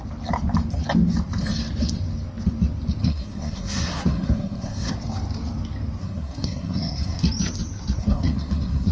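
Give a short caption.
A Labrador licking and chewing leftover crumbs off paving stones: irregular, quick wet mouth clicks and smacks.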